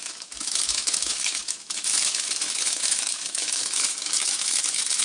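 Crinkling and rustling of plastic packaging as hair-bow clips are handled and unwrapped close by. A dense, crackly rustle from about half a second in, dying down near the end.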